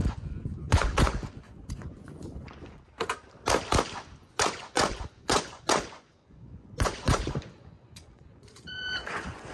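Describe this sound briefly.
A shot timer's start beep.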